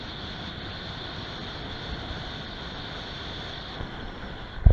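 Skis sliding over packed snow at speed, a steady hiss mixed with wind rushing over the microphone. It eases about four seconds in, and two short low thuds follow near the end.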